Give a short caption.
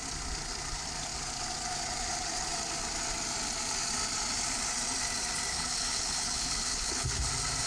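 Mercury 275 hp four-stroke outboard engines idling with a steady low rumble.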